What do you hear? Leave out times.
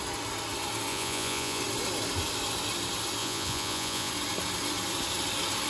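Homemade band sawmill running steadily as its blade cuts through a teak log.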